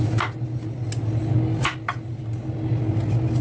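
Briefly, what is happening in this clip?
Kitchen knife cutting through a firm chayote on a wooden cutting board: irregular sharp cuts and knocks of the blade against the board, over a steady low hum. The chayote seems hard, perhaps an old one.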